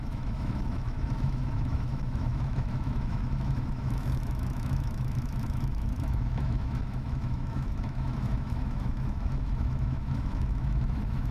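Motorcycle engine running steadily at low road speed, with road and wind noise, picked up by a camera mounted on the bike.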